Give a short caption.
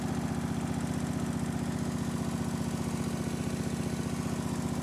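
Vanguard 18 hp V-twin engine of a Toro Greensmaster 3100 riding greens mower running at higher speed.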